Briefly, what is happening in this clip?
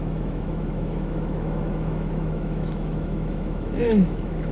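Steady low hum of an idling car heard inside the cabin.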